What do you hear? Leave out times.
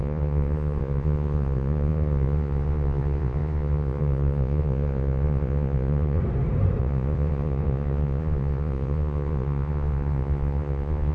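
Steady low rumble of road and tyre noise inside an electric Tesla cruising at highway speed, about 112 km/h.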